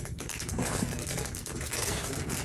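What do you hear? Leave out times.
Packaging crinkling and rustling as hands dig through the contents of a cardboard shipping box, a continuous run of small crackles.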